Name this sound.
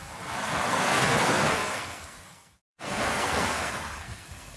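ocean waves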